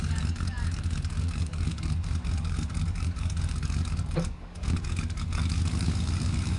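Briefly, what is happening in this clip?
Engine of a lifted crew-cab pickup truck running steadily with a deep low rumble, its exhaust puffing out behind the rear wheel.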